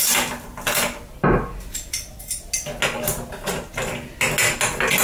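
Plastic push button being unscrewed from a ceramic toilet cistern lid: a series of short clicks, scrapes and knocks, the sharpest about one and a half seconds in.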